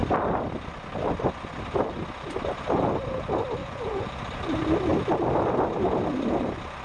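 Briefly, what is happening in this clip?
Cummins M11 six-cylinder diesel engine of a 1998 Ford LT9511 dump truck running while the hydraulic hoist lowers the raised dump body, with an uneven rise and fall in level.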